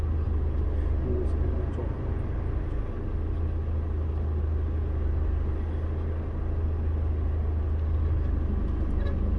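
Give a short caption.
Steady engine and road rumble inside a moving kindergarten bus, heard from the cabin.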